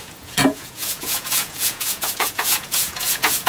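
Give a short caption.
Hand tools working packed earth in an underground dugout. First come uneven scrapes of a small hoe on the earth floor.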